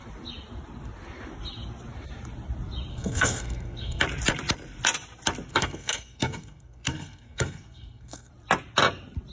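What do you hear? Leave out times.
Hammer knocking on a small glazed ceramic elephant vase to crack it open.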